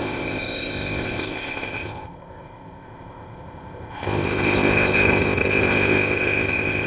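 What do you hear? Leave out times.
Milling cutter machining the counterweights of an engine crankshaft, trimming them for piston clearance: a steady cutting noise with a high ringing whine.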